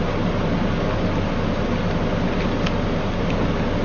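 Steady hiss with a low hum underneath, and a few faint small clicks in the second half.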